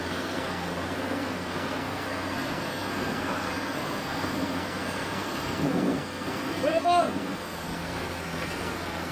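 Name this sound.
car engine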